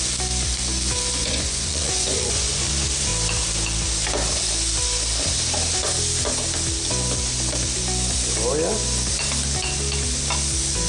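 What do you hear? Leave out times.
Diced monkfish, prawns and cuttlefish sizzling in hot oil in a paella pan, stirred and scraped with a wooden spoon.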